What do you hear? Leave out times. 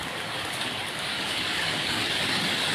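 Steady rain falling on leaves and wet concrete.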